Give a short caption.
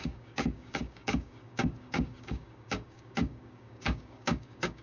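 Chef's knife slicing green onions on a plastic cutting board.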